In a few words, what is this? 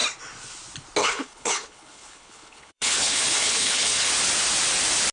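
cough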